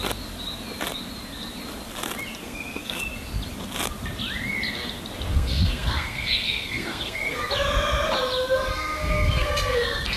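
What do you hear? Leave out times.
Rural outdoor ambience.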